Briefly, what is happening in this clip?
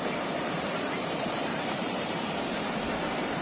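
Steady rush of water: heavy rain and fast-flowing floodwater.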